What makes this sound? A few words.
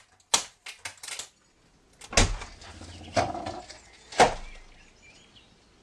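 knocking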